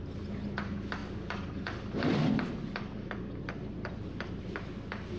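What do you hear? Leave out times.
Motor yacht's engine running steadily.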